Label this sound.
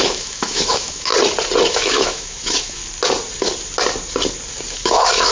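frying pan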